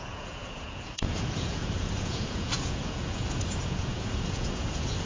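Outdoor ambience that jumps suddenly about half a second in to a louder, steady low rumble of road traffic, with a few faint high chirps of house sparrows over it.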